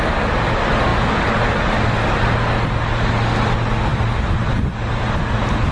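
Amtrak passenger train running past at speed and moving away: a loud, steady rumble of wheels on rail with a low hum underneath.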